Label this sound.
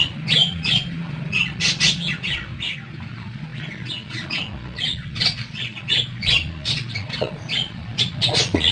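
budgerigar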